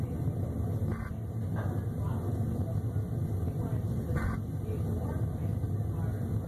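Burner of a Whirlpool 40-gallon propane water heater firing with a steady low rumble and a few faint crackles. This is burner behaviour the owner is questioning after installing the heater.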